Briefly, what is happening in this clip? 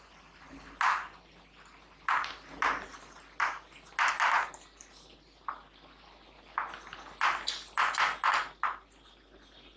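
Chalk writing on a chalkboard: clusters of short taps and scrapes, one for each stroke of the letters, with brief pauses between words.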